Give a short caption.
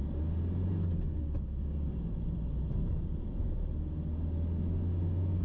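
A car's engine and road noise as a low steady rumble.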